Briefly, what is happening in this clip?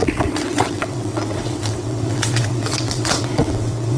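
Foil trading-card pack wrapper crinkling and tearing open, with cards handled in the hands.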